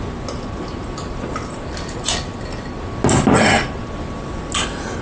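A man drinking from a glass pitcher: faint swallowing clicks, then a pair of louder mouth-and-breath sounds about three seconds in as he stops drinking, and another brief one near the end.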